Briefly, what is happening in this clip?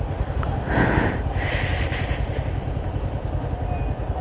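Motorcycle engine running at low speed in stop-and-go traffic on a wet street, a steady low rumble.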